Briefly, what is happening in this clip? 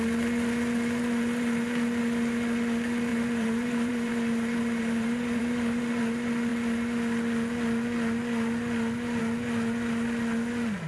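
Countertop blender crushing ice and watermelon.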